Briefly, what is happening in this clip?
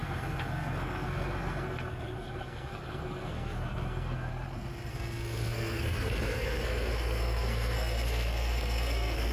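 Diesel engines of Hyundai dump trucks running and pulling away.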